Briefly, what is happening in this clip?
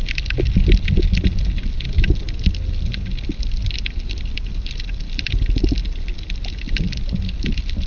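Underwater sound picked up through a camera's waterproof housing: a muffled low rumble of moving water with a constant crackle of small clicks, and a few louder knocks now and then.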